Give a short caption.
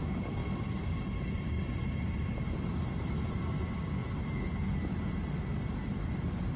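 New Intercity Fleet (Mariyung) double-deck electric train running slowly along a platform: a steady electrical whine of several high tones over a low rumble.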